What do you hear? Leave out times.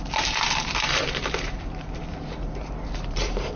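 Biting into an air-fried ciabatta chicken sandwich.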